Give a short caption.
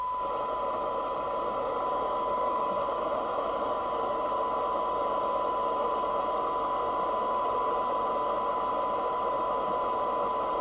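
FM CB receiver reproducing a steady 1 kHz test tone from a signal generator during a SINAD sensitivity check.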